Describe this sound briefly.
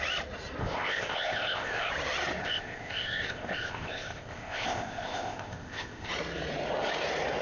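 Brushless 6S RC car (Arrma Talion) driving around a concrete skate bowl. Its motor whine rises and falls with the throttle.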